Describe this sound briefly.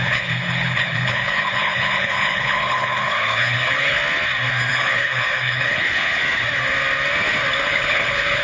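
Autocross race car's engine running hard, loud and close, its revs repeatedly rising and falling as it accelerates and lifts off.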